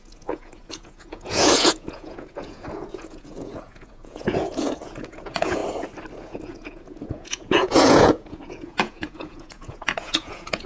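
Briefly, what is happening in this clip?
Close-up eating sounds of two people eating noodles.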